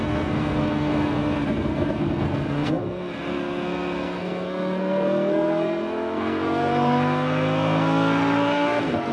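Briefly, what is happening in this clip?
2015 Lamborghini Huracán LP610-4's V10 with a Fabspeed supersport exhaust, heard from inside the cabin under hard acceleration. The engine note climbs in several pulls, each ending in a sudden drop at an upshift, with steadier stretches of cruising in between.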